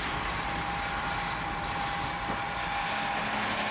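Single-car KiHa 120 diesel railcar running slowly and drawing to a stop at a station, its diesel engine droning steadily with a thin high whine over it. A lower engine note comes in near the end.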